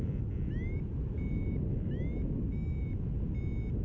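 Steady wind rush over the microphone in flight, the loudest sound, with a paragliding variometer sounding its climb tone: short high beeps repeating somewhat under a second apart, some sliding upward. The beeping signals the glider is rising in lift.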